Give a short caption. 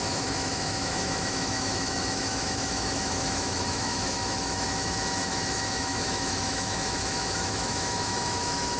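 Agie Agietron Advance 3 CNC EDM running under power as its DC servo-driven axes move the head toward the tool changer.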